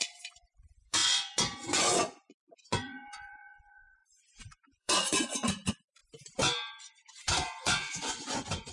Sound effects > Objects / House appliances
pots-stacking
Metal pots clanging as they are placed inside one another. Recorded with Zoom H6 and SGH-6 Shotgun mic capsule.
pot, clink, sliding, metal, kitchen